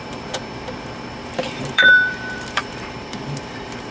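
Small clicks of handling a cassette deck mechanism, then one sharp metallic clink about two seconds in, ringing briefly, as a small metal tool or part strikes metal.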